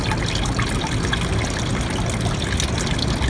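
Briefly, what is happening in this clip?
Small tiered garden water fountain, water trickling steadily from its pump spout down into the basins below.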